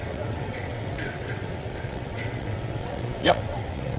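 Steady low background hum with a few faint light clicks and taps as a lime wedge is squeezed over a bowl of noodles.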